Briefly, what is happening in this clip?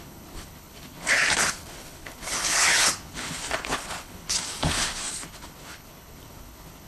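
Sheet of paper being handled, rustling and rubbing.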